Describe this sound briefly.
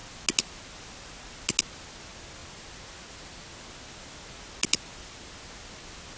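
Computer mouse clicks, each a quick press-and-release pair, about nine of them spaced irregularly over near silence.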